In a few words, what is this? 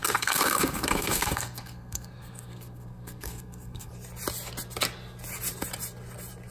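card pack wrapper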